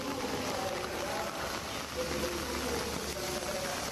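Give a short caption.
Heavy rain pouring onto a wet paved street, a dense steady hiss, over a low hum of passing traffic. Faint voices come through under the rain.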